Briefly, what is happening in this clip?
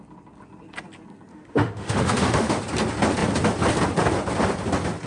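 Washing machine loaded with heavy bricks, starting to spin.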